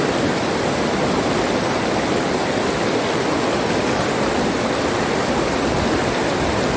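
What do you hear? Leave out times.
Running water rushing steadily and evenly, with no breaks or single splashes.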